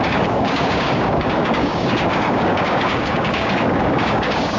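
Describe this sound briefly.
A train passing directly over a microphone lying between the rails: a loud, continuous rumble of steel wheels on the rails, with many sharp knocks and clatter from the running gear overhead.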